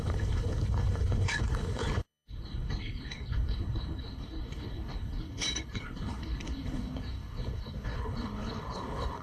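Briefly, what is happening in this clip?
A metal ladle clinking and scraping against an aluminium pot and bowl while boiling chicken soup is stirred and ladled out, over the steady hiss of the boiling pot.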